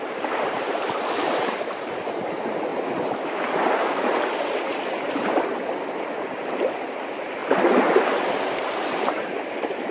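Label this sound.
waves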